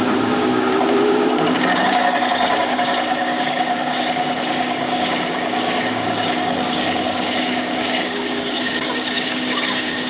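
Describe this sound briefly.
Metal lathe running steadily while its cutting tool turns a spinning steel ring held in the chuck.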